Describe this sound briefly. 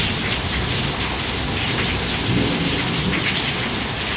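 Heavy rain falling steadily, with water streaming off a roof edge and splattering below.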